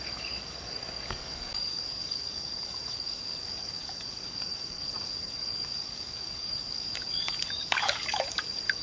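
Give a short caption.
Steady high-pitched drone of insects over faint water sounds.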